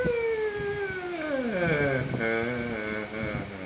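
A man's voice in one long falling wail, sliding from a high note down to a low one over about two seconds, then holding the low note with a wavering shake.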